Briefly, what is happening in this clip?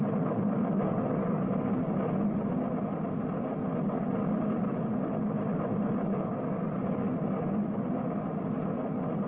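Rocket engine of a Jupiter missile firing at launch.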